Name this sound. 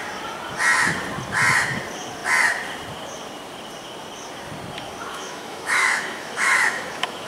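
crow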